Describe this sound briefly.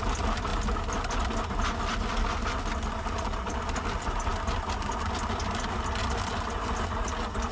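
Electric drain-cleaning machine running steadily, its steel auger cable spinning and clattering inside a cast-iron house drain as it is fed in to clear a clog.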